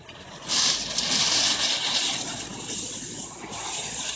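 A 4x4 SUV's engine running hard, its low rumble joined about a second in by a loud, steady hiss that holds to the end.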